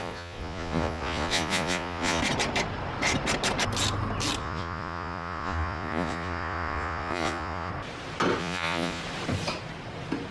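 Hands-on work noises: a run of sharp clicks and clatters from plastic cargo-floor trim and a wrench being handled at the battery terminal, then three louder sharp knocks in the second half.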